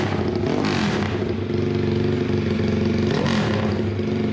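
Drag-tuned underbone motorcycle engine blipped on the throttle through an open aftermarket racing exhaust, its pitch rising sharply and dropping back twice, near the start and about three and a half seconds in, with a rough, lumpy idle between the revs.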